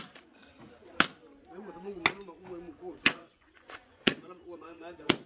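Machete chopping butchered meat on the ground, six sharp strikes about once a second, with voices talking in the background.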